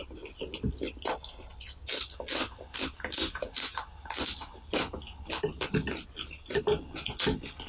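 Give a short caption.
Close-miked biting and chewing of a raw green chilli.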